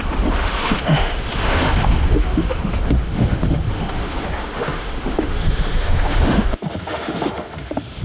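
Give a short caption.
Wind buffeting the microphone over water slapping against a jetski hull, with scattered small knocks of handling gear.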